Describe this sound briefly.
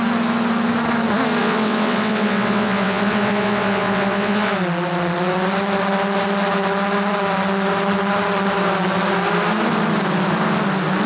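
DJI Mavic 2 quadcopter's motors and propellers whining, heard from on board at very close range.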